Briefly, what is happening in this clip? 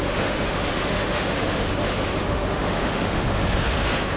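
A sailboat under way, with wind buffeting the microphone over water washing along the hull and a steady low hum beneath.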